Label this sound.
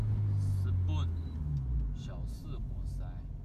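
car engine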